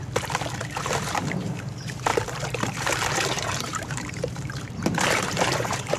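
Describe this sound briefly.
Crumbling of a dry sand-and-cement chunk in the hands, gritty crunching with sand trickling and splashing into water in a tub.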